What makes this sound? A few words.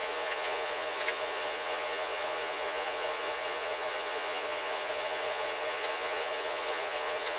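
scrubbing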